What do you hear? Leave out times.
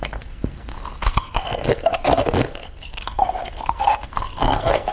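Clear ice cubes being bitten and crunched close to the microphone, a rapid, continuous run of sharp cracks and crunches.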